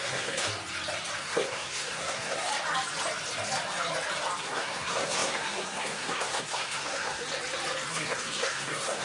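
Water trickling and running steadily in a shallow indoor pond channel over pebbles.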